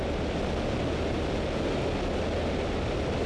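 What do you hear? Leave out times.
A 2005 Suzuki SV650's V-twin engine runs steadily at low revs.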